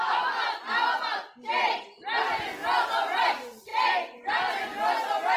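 A group of teenage cheerdancers shouting a cheer chant together in a string of about seven short, rhythmic shouted phrases.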